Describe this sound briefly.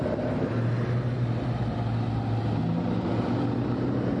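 Ford Mustangs cruising past one after another, their engines running and rising and falling in pitch as each car passes and accelerates.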